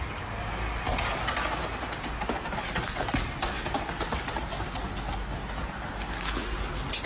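Footsteps of someone running on a street, irregular sharp footfalls over a steady low rumble of wind and handling noise on a phone microphone carried at a run.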